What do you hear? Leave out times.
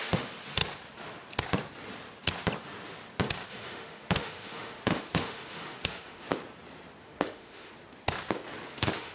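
Aerial fireworks display: a rapid, irregular run of bangs as shells burst overhead.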